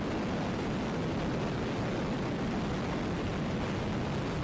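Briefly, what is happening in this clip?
Helicopter engine and rotor noise heard from aboard, a loud, steady rush.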